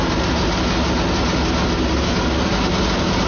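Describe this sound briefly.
Chevrolet SB2 small-block V8 race engine in a Super Late Model dirt car, running loud and steady without revving, on its first run after being swapped in.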